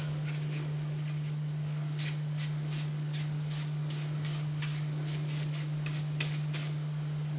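A paintbrush dabbing short vertical strokes onto watercolour paper, a soft scratchy brushing about three times a second, over a steady low hum.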